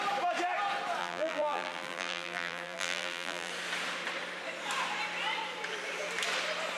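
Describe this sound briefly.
Ice hockey rink during play: spectators shouting from the stands, with sharp clacks of sticks and puck and a noisy wash of skates on ice over a steady low hum.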